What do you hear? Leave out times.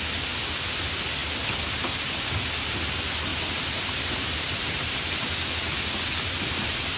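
Steady rainfall, an even hiss without breaks or pauses.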